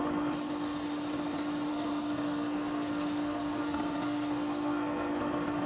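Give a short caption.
Wood lathe running with a steady hum while sandpaper is held against a spinning wooden pen blank, adding a hiss.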